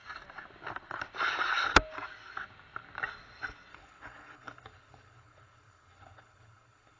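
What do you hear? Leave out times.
Wind rushing over an action camera's microphone during a tandem paraglider flight, swelling and easing in gusts, with sharp clicks and knocks from the hand-held camera pole.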